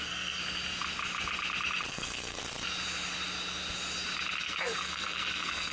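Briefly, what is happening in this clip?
Night rainforest ambience: a steady high insect drone.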